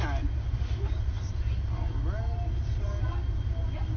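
Chrysler car's engine idling while stopped, a steady low rumble, with faint voices in the background.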